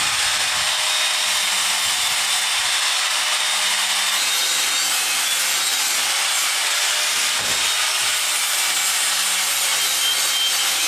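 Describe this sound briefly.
Angle grinder working on steel.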